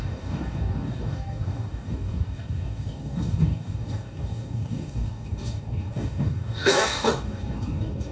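Steady low rumble of a JR Kansai Airport Rapid train, heard from inside the passenger car, with a faint steady hum. A brief loud burst of noise comes about six and a half seconds in.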